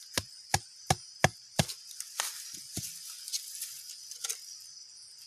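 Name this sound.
wood chopping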